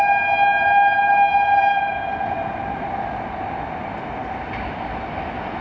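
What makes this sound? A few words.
passenger train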